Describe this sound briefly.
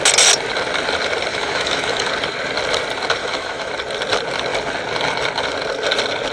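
Drift trike coasting downhill on asphalt: a steady rush of wheel and road noise with a running rattle from the frame, broken by a few sharp knocks.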